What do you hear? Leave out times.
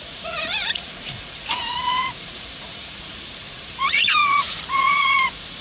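Long-tailed macaque giving a series of about six short, high, clear coo calls, one wavering and one sweeping sharply up and down.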